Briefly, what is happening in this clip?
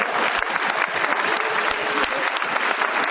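A large audience applauding steadily, a dense mass of hand claps.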